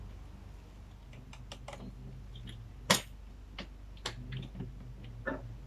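Scattered small clicks and taps of plastic and metal parts as the top fitting of a ring light's tripod stand is handled and screwed together, the sharpest click about three seconds in.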